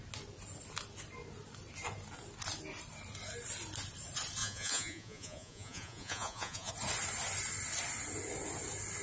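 Paper and stickers being handled and pressed into a journal: small scattered clicks and crinkles, then a steady soft rubbing from about six and a half seconds in as a finger smooths the page.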